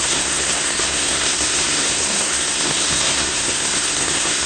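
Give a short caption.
Powered ratchet on a 14 mm socket unscrewing the rear wheel bearing's mounting bolts from the knuckle.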